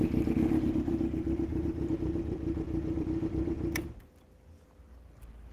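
Honda CBX400F's air-cooled inline-four idling steadily and low. About three and a half seconds in, it is switched off at the ignition key: a click, and the engine dies out at once, leaving faint small clicks.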